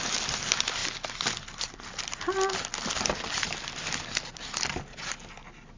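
Wrapped Raffaello candies and their packaging crinkling as they are poured out, a dense run of rustles and crackles that dies away about five seconds in.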